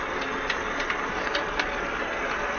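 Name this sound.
RC truck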